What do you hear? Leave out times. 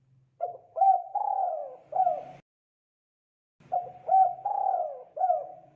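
Spotted dove cooing.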